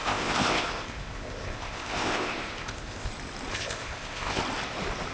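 Rushing noise of wind and lapping lake water, swelling and fading about every two seconds.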